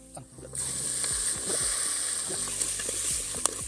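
Chicken pieces going into hot oil and masala in a steel pot: a sudden sizzle starts about a second in and keeps going while a steel ladle stirs, with a few sharp clicks of the ladle against the pot.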